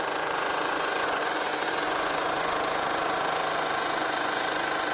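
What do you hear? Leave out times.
Pneumatic air hammer hammering rapidly as it drives the caulked edge of a filter cloth into the groove of a chamber plate.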